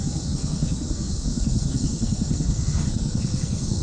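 Outdoor ambience by a pond: a steady low rumble with a constant high insect hum and a few brief, faint bird chirps.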